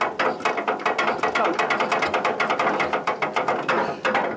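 Vintage single-cylinder air-cooled Petter diesel being hand-cranked for a cold start, turning over without firing. It makes a fast, even mechanical clicking that eases off near the end.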